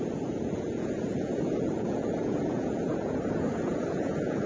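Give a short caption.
Ocean surf breaking on a beach: a steady wash of noise that swells and eases as the waves come in.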